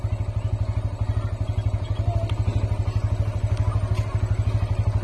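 Motorcycle engine idling: a steady, rapid putter of even exhaust pulses.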